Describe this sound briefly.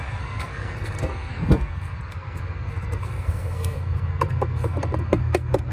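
Handling noise from a 2021 Ford Bronco Sport's interior: a hand rubbing and tapping the plastic cargo-area and door trim and shifting the rubber mats. Scattered sharp knocks and clicks sound over a steady low rumble.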